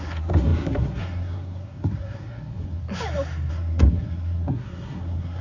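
Low rumble of wind and handling on a handheld phone microphone, with a few sharp knocks and a short breathy gasp with a falling pitch about three seconds in.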